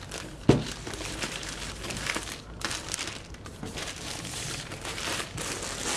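Clear plastic shrink wrap being peeled off a laptop box and crumpled: a continuous run of crinkling and crackling, with one sharper snap about half a second in.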